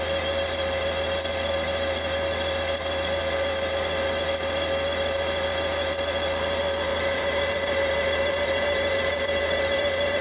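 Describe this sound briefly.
1994 Toyo crystal pleating machine running steadily.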